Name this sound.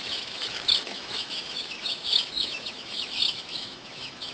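bird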